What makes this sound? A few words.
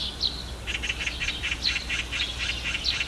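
hand mixer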